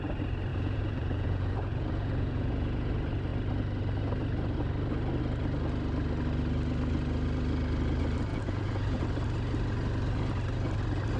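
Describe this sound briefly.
Honda XR150L's single-cylinder engine running while under way.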